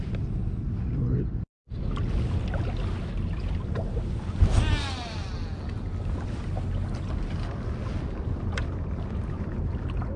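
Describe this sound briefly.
Wind rumbling on an action-camera microphone by the water, broken by two brief silent gaps.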